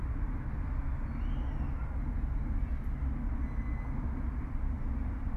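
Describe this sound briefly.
Steady low background rumble with a soft hiss, level and unbroken throughout.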